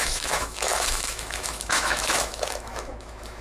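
Plastic snack bag of Goldfish crackers crinkling as it is squeezed and tugged in a struggle to tear it open. There are sharper crackles about half a second and two seconds in, and it quietens near the end.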